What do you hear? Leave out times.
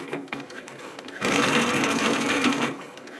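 Industrial upholstery sewing machine (WF-925) stitching through thick layers of padding in three runs.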